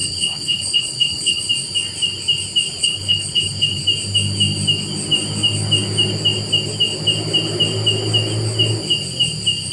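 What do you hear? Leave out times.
Night-time insect chorus: one insect chirping in a steady, evenly spaced pulse over continuous high trills from others.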